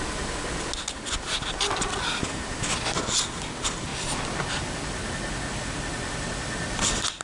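Scattered small clicks and rustles over a steady background hiss, with a louder click about seven seconds in.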